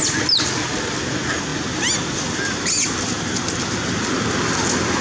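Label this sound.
monkey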